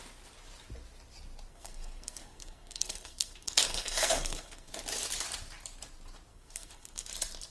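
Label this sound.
foil wrapper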